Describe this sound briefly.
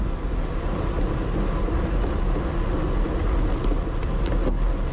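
Wind rumbling on a bicycle-mounted camera microphone, with tyre hiss on a rain-soaked road while riding in heavy rain.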